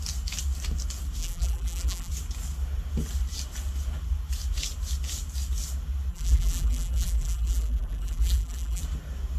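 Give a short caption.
Soft handling noises of hands rolling and pressing a rope of two-part mold putty on a plastic sheet, with faint scattered clicks and crinkles, over a steady low hum.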